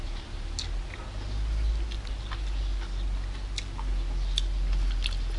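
A person eating noodles from a wok: chewing, with scattered short clicks and mouth smacks, over a steady low hum.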